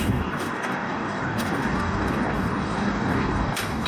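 Steady rushing noise of distant road traffic. Near the end come a few sharp metallic clicks and clatters as a black metal folding stool frame is handled.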